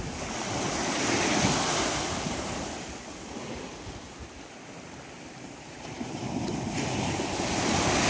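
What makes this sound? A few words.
waves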